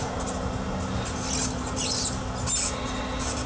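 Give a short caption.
Soldering iron tip working a solder joint on a small alarm-sensor circuit board: faint scratchy sounds in a few short bursts over a low steady hum, while the joint is heated to free a switch.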